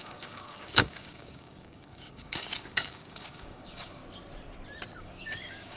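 A hand hoe striking into dry soil while weeding: one sharp chop about half a second in and two or three more close together around two and a half seconds in. Small birds chirp faintly in the background.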